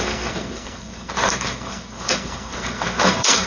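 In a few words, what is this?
paper rustling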